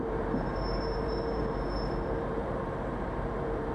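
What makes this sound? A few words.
electric locomotive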